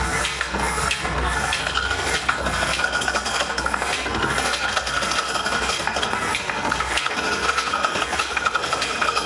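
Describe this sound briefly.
A wood-turning gouge cutting a spinning wooden blank on a treadle-driven pole and flywheel lathe.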